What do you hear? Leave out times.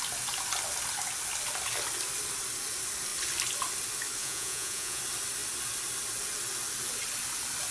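Bathroom sink tap running steadily while a face is washed under it, with faint splashes now and then.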